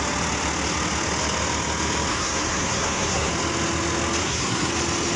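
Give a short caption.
Diesel tractor engine running steadily and loudly.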